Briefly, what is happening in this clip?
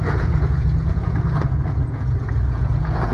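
Motor vehicle engine running while driven, its note rising and falling, with scattered knocks and rattles.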